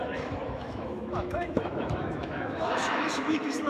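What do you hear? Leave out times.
A practice ball bouncing on a sports-hall floor and knocking into wicketkeeping gloves a few times.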